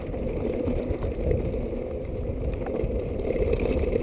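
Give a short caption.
Mountain bike descending a rocky dirt trail: a steady rumble of tyres on dirt and air rushing past.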